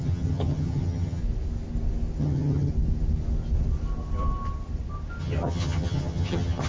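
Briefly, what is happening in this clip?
Mitsubishi 3000GT being pushed slowly by hand out of a garage, a low rumble of its tyres rolling.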